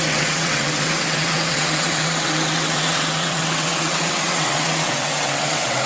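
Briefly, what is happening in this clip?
John Deere 4430 Super Farm pulling tractor's turbocharged diesel engine at full power hauling the sled, with a high turbo whine that climbs early on and an engine pitch that wavers up and down under the load.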